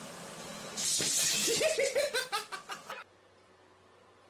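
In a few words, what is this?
laughter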